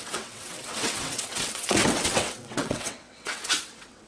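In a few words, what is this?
plastic wrap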